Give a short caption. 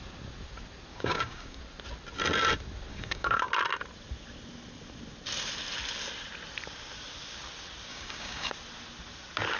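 Chunks of fat frying in hot oil in a wok.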